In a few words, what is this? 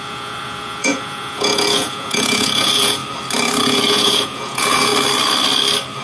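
wood lathe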